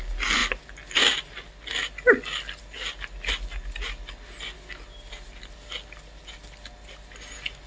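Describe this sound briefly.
Chewing a puffed chocolate rice-cracker snack.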